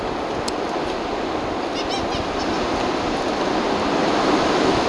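Steady rushing outdoor noise, with a short run of faint, high chirps about one and a half seconds in and a few dull thumps near the end.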